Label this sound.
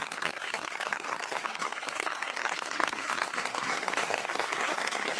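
applause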